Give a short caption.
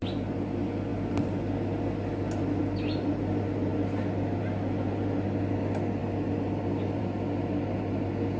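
Steady electrical hum of egg-incubator machinery running, with a few faint, short high peeps from goose eggs hatching scattered through it.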